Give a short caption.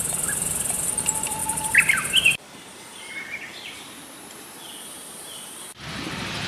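Outdoor nature ambience in short pieces cut one after another: a steady high insect hiss.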